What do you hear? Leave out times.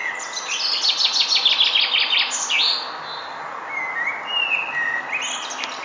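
Woodland birds singing: short whistled phrases and a fast trill of evenly spaced notes ending in a flourish, over a steady outdoor hiss.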